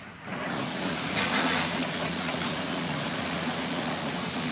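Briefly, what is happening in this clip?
Mobile concrete mixer running.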